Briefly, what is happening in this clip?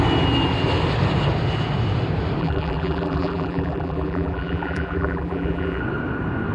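Delta Connection CRJ-900 regional jet on final approach, its two rear-mounted GE CF34 turbofans whining over a broad rumble.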